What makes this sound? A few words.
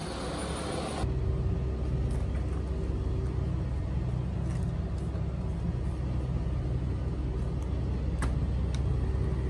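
refrigerator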